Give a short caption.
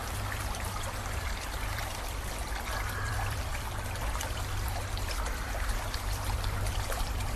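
Shallow rocky river flowing and trickling steadily, with a constant low rumble underneath.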